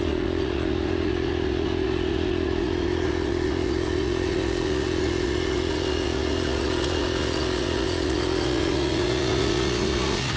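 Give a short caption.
Honda XR150 single-cylinder motorcycle engine running under way.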